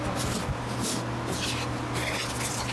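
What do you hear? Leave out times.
Cardstock being handled and creased: scattered light paper rustles, taps and short scratchy rubs as a bone folder burnishes the folds.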